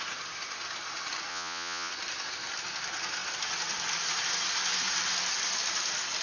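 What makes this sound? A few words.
model train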